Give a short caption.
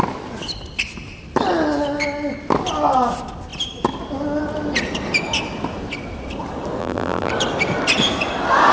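Tennis rally on a hard court: repeated racket strikes on the ball and ball bounces, with players grunting on their shots and shoes squeaking.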